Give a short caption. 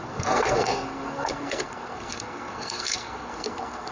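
Wire strippers working on electrical wire and being handled: a scatter of sharp metallic clicks and snips.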